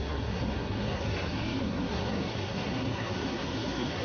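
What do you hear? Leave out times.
A pair of EMD GP39-2 diesel locomotives, turbocharged V12s, running under power with a deep steady drone as the train passes.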